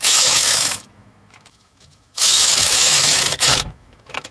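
Cordless ratchet running in two bursts of about a second each, driving home the steering column's mounting bolts, followed by a few short clicks.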